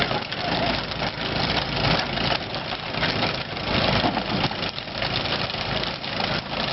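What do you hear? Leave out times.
A fishing boat's engine running steadily under constant splashing of water, with scattered knocks.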